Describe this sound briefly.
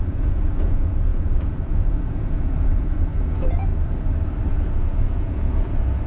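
UTTZ-6241.01 (MAZ-203T) trolleybus under way, heard from the driver's cab.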